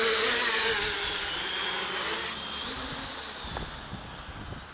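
Electric quadcopter's propellers and motors whining as it lifts off and climbs away, the whine fading as it rises. Wind buffets the microphone in the last second or so.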